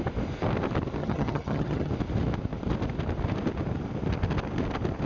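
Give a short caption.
Wind buffeting the microphone of a camera held out of a moving train's open window, over the steady running noise of the train.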